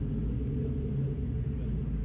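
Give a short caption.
Straight-piped Ford GT's supercharged V8 running at a steady, low engine speed, a loud deep exhaust rumble with no revving, heard from the car's open window in an underground parking garage.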